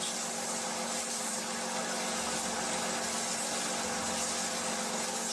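A small motor or pump running steadily: a constant hum with a hiss over it.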